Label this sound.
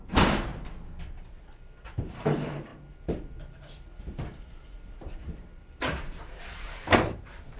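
door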